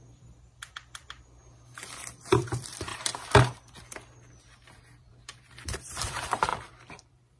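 A few light clicks, then plastic packaging crinkling and rustling in two bouts as the USB cable is handled and unwrapped.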